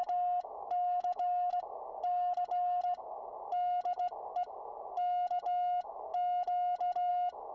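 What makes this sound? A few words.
Morse code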